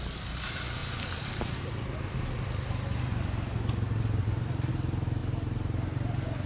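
Motor vehicle engine running steadily with a low, even hum.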